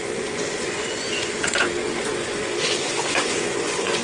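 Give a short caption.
Chicken pieces frying with a steady sizzle in an aluminium pot as fresh cream is added, with a few short clicks of a wooden spoon stirring against the pot.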